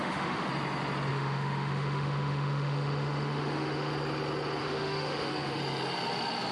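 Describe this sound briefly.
Diesel engine of a fully loaded ten-wheel Tata truck, heard from inside the cab as it labours along a rough dirt track.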